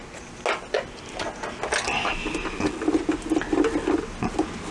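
Hand screwdriver backing small screws out of a DenGaWa R200 power bank's plastic case, a quick run of short squeaky scratches from about two and a half seconds in. A sharp click about half a second in is the loudest sound.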